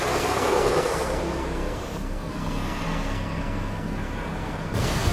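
Formula 1 car engines running at low pit-lane speed under a red flag, heard as a low steady hum with road and air noise. About four and a half seconds in, the sound cuts to a louder rushing noise.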